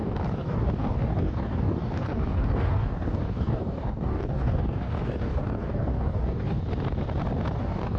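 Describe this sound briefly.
Steady wind buffeting on the microphone of a moving motorcycle, with the BMW R1200GS's flat-twin engine running at an even cruising pace underneath.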